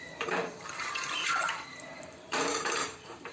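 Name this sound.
pouring water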